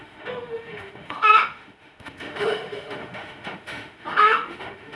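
Chickens clucking, with three loud calls a second or two apart.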